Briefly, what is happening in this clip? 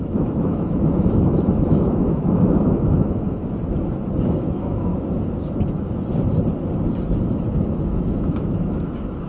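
Thunder rolling in long, low rumbles that swell and die away several times during a thunderstorm, over steady rain.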